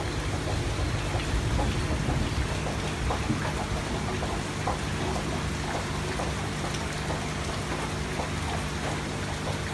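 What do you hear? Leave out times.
Steady rain falling, an even hiss dotted with many small drop ticks, with a faint low hum underneath.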